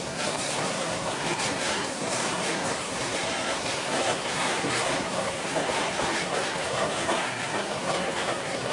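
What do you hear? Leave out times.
Vintage 1906 Stephenson-built wooden streetcar riding along its track, heard from inside the car: a continuous rumble and rattle of the body and wheels over the rails, full of quick clicks, with a steady hum underneath.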